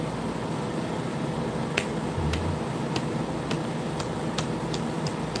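A run of about ten sharp clicks, starting about one and a half seconds in at roughly two to three a second and coming a little faster toward the end, over a steady low hum.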